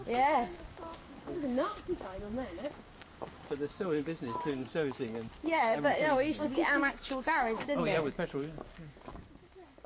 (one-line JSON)
{"title": "Walk Three: Back of the garage", "date": "2010-10-04 16:38:00", "latitude": "50.39", "longitude": "-4.11", "altitude": "84", "timezone": "Europe/London"}